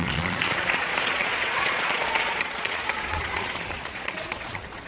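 Audience applauding at the end of a cheerleading routine, the clapping dying away over the last couple of seconds.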